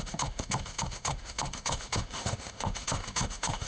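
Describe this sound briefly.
Steel cleaver chopping lemongrass on a thick round wooden chopping block.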